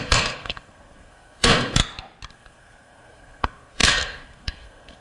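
Hammer blows on a screwdriver set against the brass shaft sleeve of a Bell & Gossett 1510 pump, driving the heated sleeve off the shaft. The blows are sharp metallic strikes with a short ring, coming in pairs and then singles. The sleeve is stuck fast with Loctite and heated with a torch to loosen it.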